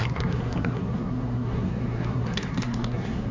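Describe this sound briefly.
Squeeze bottle squirting sauce onto a tortilla wrap: scattered small clicks over a steady low hum.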